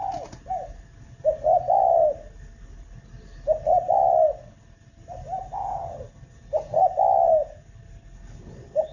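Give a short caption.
Spotted doves cooing.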